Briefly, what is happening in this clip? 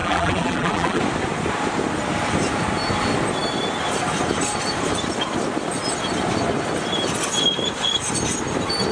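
Shantui crawler bulldozer working: its diesel engine running under load while the steel tracks clank and squeal.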